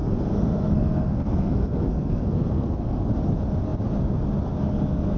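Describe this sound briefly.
Kawasaki ZX-4R SE's inline-four engine running at expressway speed, around 100 km/h and 6000 rpm, under a heavy rush of riding wind. It is a new engine in its running-in period.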